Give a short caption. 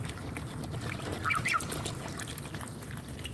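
Domestic geese feeding at a halved watermelon, their bills clicking and dabbling in the wet flesh and juice.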